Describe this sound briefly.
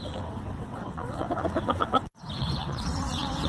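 A flock of bantam chickens clucking while they peck at freshly cut grass, with quick clicks and rustles from their beaks and feet in the grass.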